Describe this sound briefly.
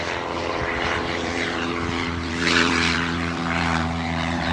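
Light propeller planes flying overhead, their engine and propeller making a steady drone that grows louder as the first plane nears.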